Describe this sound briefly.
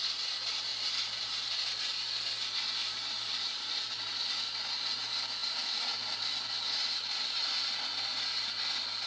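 Wet-blasting nozzle spraying water mixed with sand at about 90 psi onto the steel body panels of a Jeep CJ6 to strip the paint.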